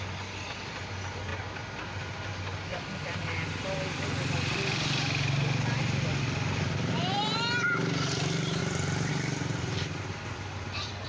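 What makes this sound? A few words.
engine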